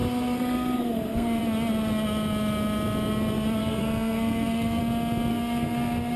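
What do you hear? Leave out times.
Yamaha KT100 two-stroke kart engine at race speed, heard from on board the kart.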